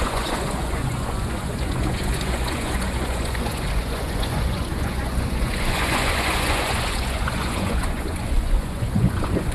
tuman, Keelung - Waves
Ocean waves crashing sound, Sony PCM D50